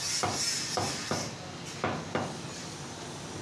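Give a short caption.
A meat cleaver chopping mutton on a wooden chopping block.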